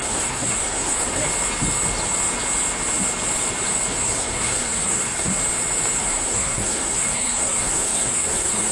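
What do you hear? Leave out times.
A high, evenly pulsing chorus of insects in the surrounding vegetation.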